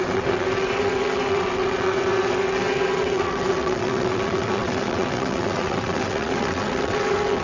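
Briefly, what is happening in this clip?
Yamaha R6's 600 cc inline-four engine running at high revs, heard on board the bike at speed.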